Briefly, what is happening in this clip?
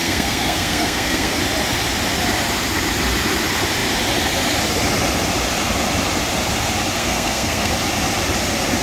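Steady rushing of a waterfall pouring into its plunge pool, an even wash of noise with no breaks.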